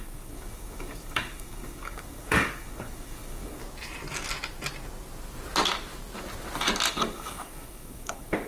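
Plastic Lego bricks being handled and pressed together by hand: scattered small clicks and clacks with softer rustling between, and one sharper, louder click a bit over two seconds in.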